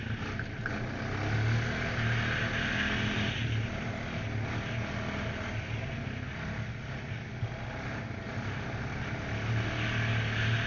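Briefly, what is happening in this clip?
2012 Honda Foreman 500 ATV's single-cylinder engine running under way, its level rising and falling with the throttle.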